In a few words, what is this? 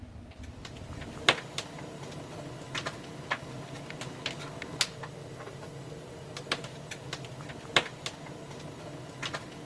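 campfire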